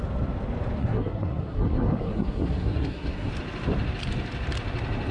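Moving golf cart on asphalt: a steady low rumble of tyre noise and wind on the microphone, with occasional short knocks and rattles.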